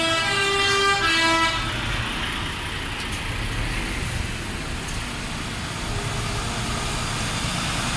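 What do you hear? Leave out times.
Air horns of lorries driving past in a slow convoy.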